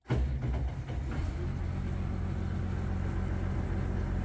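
Allis-Chalmers 190 XT Series 3 tractor's six-cylinder diesel engine firing almost at once, about a third of a second in, and then running steadily at idle, heard from inside the cab. It starts right up.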